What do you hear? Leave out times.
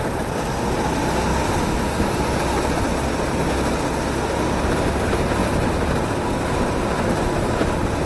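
Onboard sound of a drift kart driving at speed: a loud, steady running noise with a thin, steady whine through it.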